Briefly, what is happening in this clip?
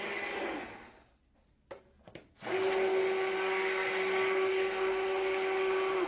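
Hand-held stick blender running in a pot of warm milk.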